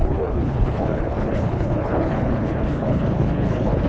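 Harbour ambience: a steady low rumble from a small outboard-powered dinghy crossing the harbour and wind on the microphone, with faint voices near the start.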